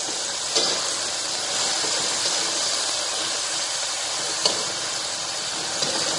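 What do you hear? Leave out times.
Chopped tomatoes, chillies, shallots and garlic sizzling steadily in hot oil in a metal wok, with a metal spatula scraping and clicking against the pan now and then.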